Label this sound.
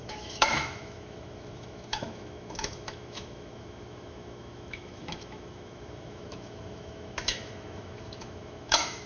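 pouring water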